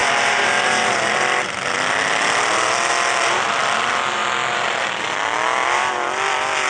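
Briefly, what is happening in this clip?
Engines of many full-size pickup trucks revving up and down together, with a few brief crunching hits as the trucks collide.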